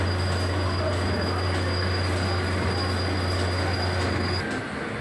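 Coconut oil expeller machines running, a steady mechanical grinding with a strong low hum and a thin high whine as the hopper stirrers feed coconut pieces into the press screws. The hum and whine drop out about four and a half seconds in while the grinding carries on.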